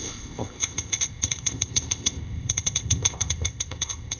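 Rapid, irregular light clicking that starts about half a second in, from the hand-held instrument cluster circuit board and its clipped-on wires being handled, over a low steady hum.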